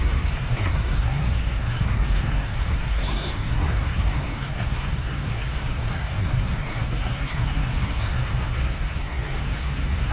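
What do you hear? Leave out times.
Night insects calling in a high, fast, evenly pulsing trill, like crickets, over a low rumble.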